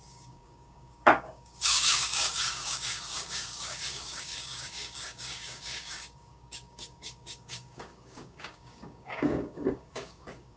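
Dried herb leaves crushed and rubbed between the palms over a plate: a dry rustling hiss for about four seconds, then a run of light crackles and a couple of soft knocks near the end.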